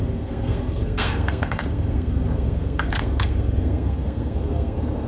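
Keys being pressed on a TI-Nspire CX CAS graphing calculator: a few short, soft clicks in small clusters, about two seconds apart, over a steady low hum.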